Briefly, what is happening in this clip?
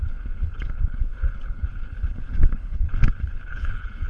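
Mountain bike riding fast down a dirt trail: wind rumbling on the microphone and tyres rolling over dirt, with frequent sharp knocks and rattles from bumps.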